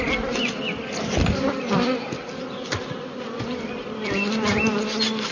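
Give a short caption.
Honeybees buzzing steadily around open hives.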